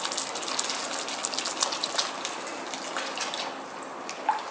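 Coconut milk pouring in a stream from a carton into a hot wok of curry sauce, over the fine crackle of the sauce sizzling; the crackling thins out about three and a half seconds in.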